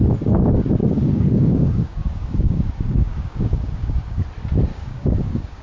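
Wind buffeting the camera microphone outdoors: uneven low rumbling gusts.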